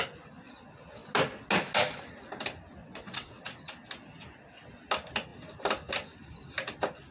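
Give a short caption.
Sharp knocks and clacks of wooden table parts being handled and fitted together.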